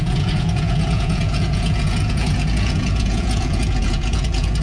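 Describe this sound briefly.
Big-block Mopar V8 of a 1970 Dodge Coronet, breathing through headers, 3-inch pipes and Flowmaster 40 series mufflers, idling steadily with a deep, loud exhaust note.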